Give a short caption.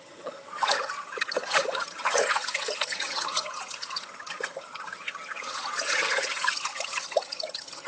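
Water sloshing and trickling as hands work through a shallow pool while the person stands in it, in two stretches with a lull between.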